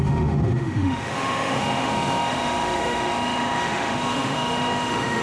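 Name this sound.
jet engine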